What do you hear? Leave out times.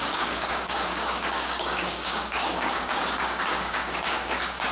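Small audience applauding, with separate hand claps heard in a dense, irregular patter.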